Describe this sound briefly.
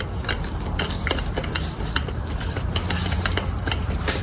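Backyard hens clucking.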